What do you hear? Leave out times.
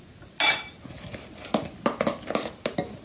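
Metal spoon clinking and scraping in a stainless steel mixing bowl.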